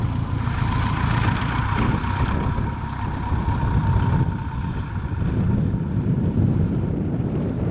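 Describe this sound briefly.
Cub light aircraft's propeller engine running at low power as it taxis on grass after landing.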